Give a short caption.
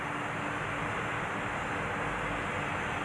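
Plywood double-sizer edge-trimming saw machine running steadily: its motors and spinning saw blades make an even drone with a faint steady hum, with no cut or impact heard.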